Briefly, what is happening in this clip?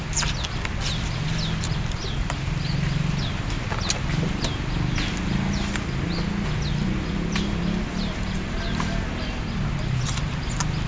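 Close-up eating sounds of a woman eating crab and rice by hand: scattered wet smacks and clicks of chewing. Behind them runs a steady low background hum with faint short chirps now and then.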